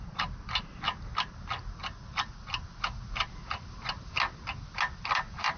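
Socket ratchet clicking steadily as the harmonic balancer bolt on the crank snout is turned by hand, about three clicks a second, a few louder near the end.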